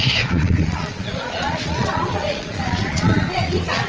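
Irregular low thumps of footsteps and handling on a hand-held phone's microphone as the person holding it walks, with a short hiss about the start and faint voices underneath.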